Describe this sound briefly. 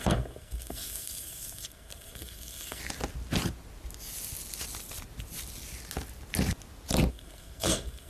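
Glossy slime being poked, pressed and folded by hand in its tub, making sharp pops and clicks.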